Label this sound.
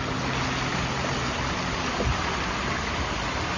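creek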